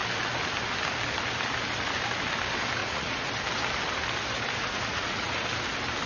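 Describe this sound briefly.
Steady rain falling, an even hiss without change.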